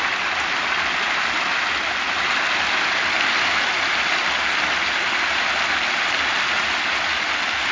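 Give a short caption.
Dense, continuous splashing and churning of water from a mass of hybrid magur catfish fingerlings thrashing at the surface in a shallow pond as they feed.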